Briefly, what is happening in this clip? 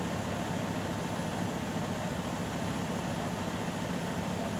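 Fire truck's diesel engine idling steadily close by, a constant low rumble and hum.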